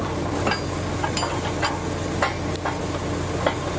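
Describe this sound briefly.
Marine travel lift's engine running steadily.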